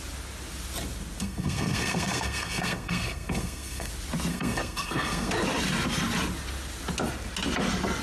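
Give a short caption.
Wooden fittings of an antique Biedermeier secretary's interior being handled: a black turned column pulled from its place and small hidden drawers slid out, wood rubbing and scraping on wood with a few sharp knocks.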